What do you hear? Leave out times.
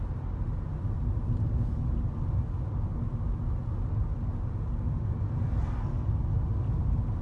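Car cabin noise while driving.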